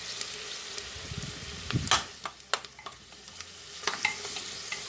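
Quartered onions sizzling in oil and caramelized sugar in a pressure cooker over high heat, stirred with a wooden spoon that knocks against the pan several times, loudest about two seconds in.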